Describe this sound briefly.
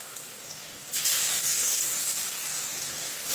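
Pakoras of batter-coated potato strips deep-frying in hot oil in a wok: a steady sizzle that surges louder several times as fresh handfuls are dropped in.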